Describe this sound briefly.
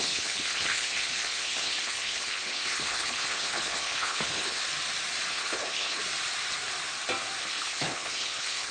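Chopped garlic and spring onion frying in hot oil in a metal wok, sizzling while a metal spatula stirs and clicks against the pan.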